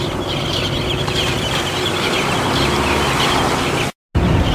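A large flock of seabirds taking off and calling together in many short, high cries, over a steady low hum.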